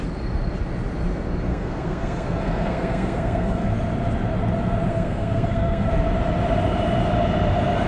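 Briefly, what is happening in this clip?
Hamburg S-Bahn electric train pulling into the platform, its motors whining and one tone falling in pitch as it slows, over a low rumble. In the latter part, steady humming tones as it stands.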